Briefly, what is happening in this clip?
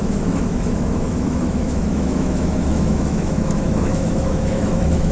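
Cabin sound of an IVECO Crossway LE bus under way, its Cursor 9 diesel engine and drivetrain giving a steady low rumble with a whine that rises and falls slowly in pitch.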